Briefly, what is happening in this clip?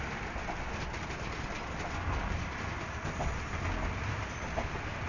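Steady rush of road and wind noise from a vehicle travelling at speed on an expressway, with a deep rumble and a few faint clicks scattered through it.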